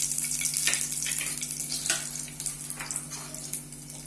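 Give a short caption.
Dried red chillies and popped mustard seeds sizzling in hot oil in a frying pan, the tempering stage of the dish, with scattered crackling pops.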